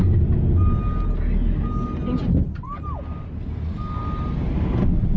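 A passenger van's reversing alarm sounding repeated half-second beeps on one steady high tone over the low rumble of the van's engine as it backs up, heard from inside the cabin. A short gliding squeal comes about halfway through.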